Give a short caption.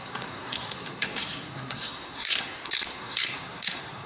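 Ratchet wrench clicking in short irregular runs as an 11 mm socket screws a drain plug back into an automatic transmission pan.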